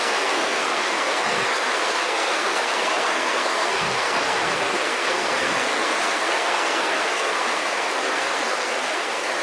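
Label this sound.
river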